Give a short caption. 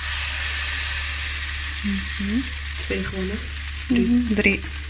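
Pancake batter sizzling in a hot, lightly oiled nonstick frying pan.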